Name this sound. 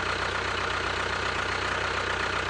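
engine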